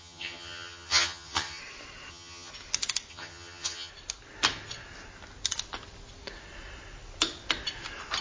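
Ratcheting torque wrench with a spark plug socket clicking in short runs, with scattered single sharp clicks, as a new spark plug is tightened to 12 to 18 foot-pounds.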